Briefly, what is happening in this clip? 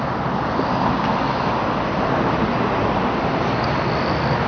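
Steady outdoor background noise, an even rushing hiss with no single clear source, with a few faint, short, high chirps over it.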